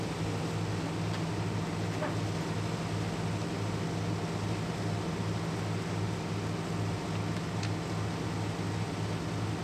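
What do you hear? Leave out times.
Cat 312C excavator's diesel engine running steadily under load as the machine tracks up onto a flatbed truck trailer.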